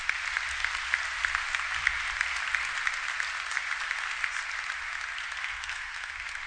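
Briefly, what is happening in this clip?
Audience applauding.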